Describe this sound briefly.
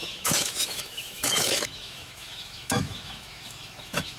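A hoe and a steel digging bar chopping into hard, stony soil.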